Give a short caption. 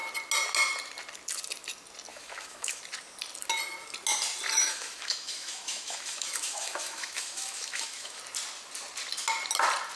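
Close-miked chewing and wet mouth smacking of a mouthful of lasagna, with a metal spoon clinking and scraping against the bowl several times.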